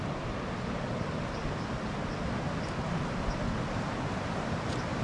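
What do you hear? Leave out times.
Shallow mountain river rushing steadily over rocks, a continuous even hiss, with faint short high chirps over it.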